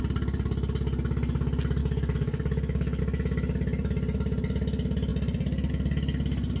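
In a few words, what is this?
outboard motor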